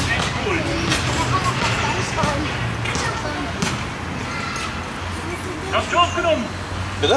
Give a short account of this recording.
der eismann kommt zum big palais. stimmen, eismann, eismannbimmel, kunden.